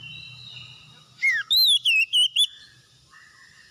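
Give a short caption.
Oriental magpie-robin singing.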